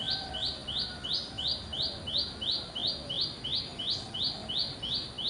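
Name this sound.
bird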